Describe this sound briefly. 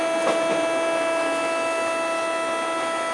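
Tokyo Metro 8000 series car's Mitsubishi thyristor armature chopper whining, heard from directly above the chopper unit.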